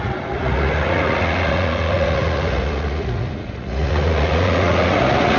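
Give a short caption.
UAZ Bukhanka van's engine labouring steadily under throttle as the van pushes slowly through deep flooded mud.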